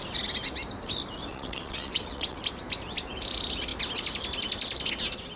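Birds chirping and singing over a steady background hiss, with a fast trill of about ten even notes a second near the end; the sound stops abruptly at the very end.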